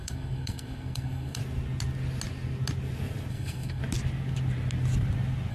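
A metal tent stake being tapped into the ground: light, sharp taps about two and a half a second, then a few scattered ones with a heavier knock near the middle. A steady low hum runs underneath.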